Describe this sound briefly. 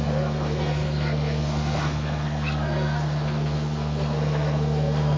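A motor running with a steady low hum under the chatter of a crowd.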